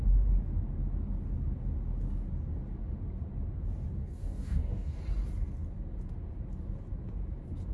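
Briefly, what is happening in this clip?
Low, steady road and engine rumble of a moving car heard inside its cabin, with a few faint brief ticks or rustles.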